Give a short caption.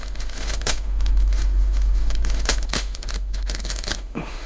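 Plastic shipping bag being crinkled and torn open by hand, with many sharp, irregular crackles over a low rumble from handling.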